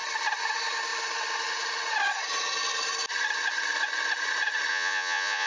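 Bandsaw running and cutting through a laminated blank of lacewood glued onto zebrawood: a steady whine with the rasp of the blade in the wood, starting abruptly just after the beginning.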